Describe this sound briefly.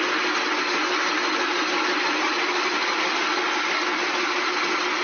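Rope braiding machines running, their bobbin carriers circling at speed and making a loud, steady, fast mechanical clatter.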